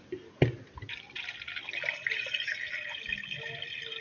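Water poured from above into a steel pot of raw boneless chicken pieces and whole spices, a faint steady splashing from about a second in, the start of the chicken stock (yakhni). A short knock comes just before the pouring.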